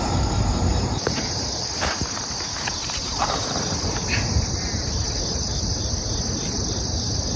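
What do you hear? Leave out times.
Crickets and other insects chirping, a faint high trill that goes on throughout.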